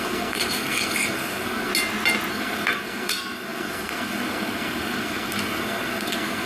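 Cutlery knocking and clinking on a plate while eating meat: a handful of sharp clicks, the loudest coming between two and three and a half seconds in, over a steady background hiss.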